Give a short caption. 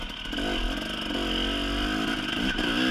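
Single-cylinder two-stroke engine of a 2018 KTM 300 EXC dirt bike running as it is ridden along a trail, heard from a camera on the bike.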